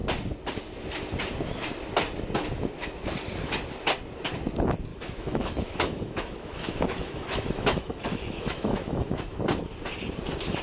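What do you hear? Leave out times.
Steam train's coaches running on the track, heard from an open carriage window.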